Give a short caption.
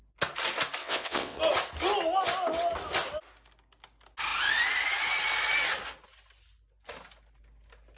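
Small electric motors of a tracked toy Nerf blaster whirring.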